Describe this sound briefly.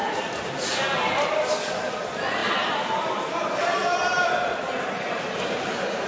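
Boxing spectators and cornermen shouting, several voices over one another, with no clear words.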